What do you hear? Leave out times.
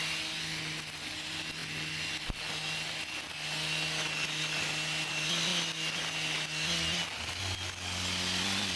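Electric angle grinder converted into a string trimmer running at speed, its nylon line cutting through grass and weeds: a steady high motor whine over a hiss from the line.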